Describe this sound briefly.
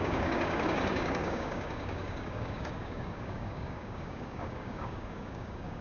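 City street traffic heard from a moving bicycle: a steady rush of vehicle and road noise.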